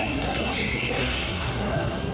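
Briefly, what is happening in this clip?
Doubles badminton rally: shoes squeaking sharply on the court floor again and again, with the crisp clicks of rackets striking the shuttlecock.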